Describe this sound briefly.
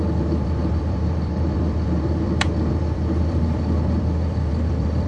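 Cummins ISC straight-six diesel of a 1999 NovaBus RTS transit bus, heard from on board: idling steadily.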